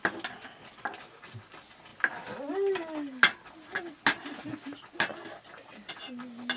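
A metal ladle stirring and scraping in a metal cooking pot, with sharp clinks of the ladle against the pot about once a second. A short voice is heard twice in the background.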